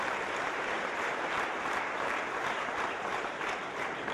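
Audience applauding, a dense and steady round of clapping.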